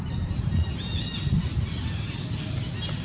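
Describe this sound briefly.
Repeated short, high-pitched squeaking calls from small animals, coming in quick bouts all through, over a steady low rumble.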